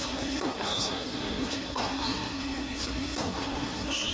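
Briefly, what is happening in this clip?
Tennis rally on an indoor hard court.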